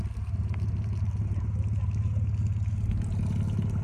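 Car engine running at steady revs, a low even drone with fine rapid pulsing.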